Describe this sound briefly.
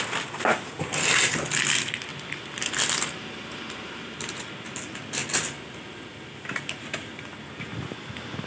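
Hands handling a 1:1-scale AK-47 replica and its packaging: a run of clicks, knocks and scraping.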